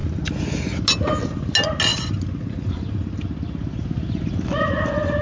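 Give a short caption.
Metal spoons clicking against plates and bowls during a meal, several sharp taps, over a low steady rumble.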